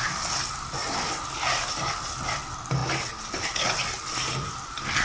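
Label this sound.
frying pan stirring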